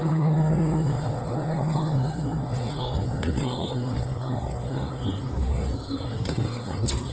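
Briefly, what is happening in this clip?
Close-miked chewing of a soft chocolate cupcake: a steady low mushy chewing sound with occasional small sharp mouth clicks.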